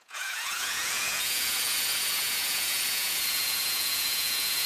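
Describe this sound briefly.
Power drill driving a hole saw through a wooden board, after a few faint knocks: two long cuts.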